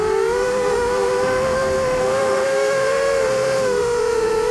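Dart 250 FPV multirotor's electric motors and propellers whining in flight. The pitch wavers with throttle changes, splitting into two close tones in the middle and settling to one steady tone near the end.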